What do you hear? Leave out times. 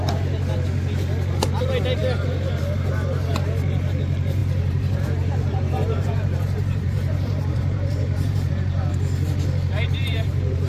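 Scattered voices of kabaddi players and spectators over a steady low hum, with a few short sharp knocks or claps.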